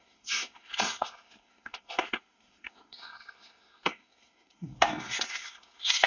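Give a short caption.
A fork clicking and scraping against a ceramic plate and pie dish while serving and eating pot pie: a scattered series of short clicks.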